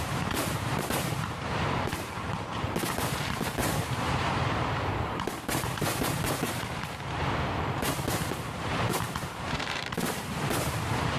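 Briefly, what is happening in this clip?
Aerial fireworks shells bursting again and again, with crackling.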